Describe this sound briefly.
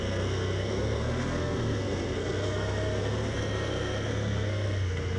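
Side-by-side UTV's engine running as it drives along a dirt trail, its note rising and dipping a little with the throttle, over steady rumble and rattle from the ride.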